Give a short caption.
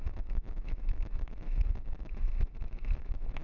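Wind buffeting an action camera's microphone: a steady low rumble broken by frequent small knocks and crackles.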